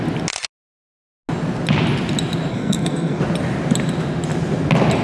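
Hard-soled shoe steps and heel strikes on a hardwood gym floor, echoing in a large hall, with the sharpest knocks about one and a half seconds in and again near the end, over a steady low hum. The audio cuts out completely for about a second near the start.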